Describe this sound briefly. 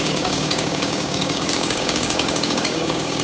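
Stihl battery chainsaw running with its chain spinning, surging louder each time the trigger is squeezed.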